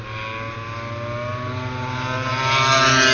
Silverstone Circuit, Towcester, UK - british motorcycle grand prix ... 2021
moto grand prix ... free practice three ... copse corner ... dpa 4060s to MixPre3 ...
England, United Kingdom